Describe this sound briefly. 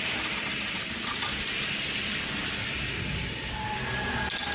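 Light metallic clicks and clinks of metal tools and parts being handled at a milling machine vise.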